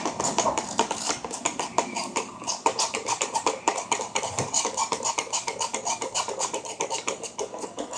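A watery shampoo-and-toothpaste slime mixture being stirred fast in a bowl: a quick, continuous run of scraping, clicking strokes, several a second. The mix is still runny and has not thickened.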